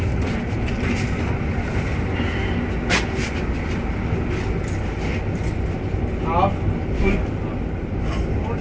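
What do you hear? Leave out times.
Cabin of an Olectra electric bus moving off: a steady low rumble with scattered knocks and rattles, and faint passenger voices now and then.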